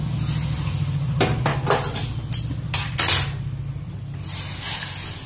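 Steel ladle stirring thin gravy in a stainless steel pan, clinking against the metal several times over a couple of seconds, over a steady low hum.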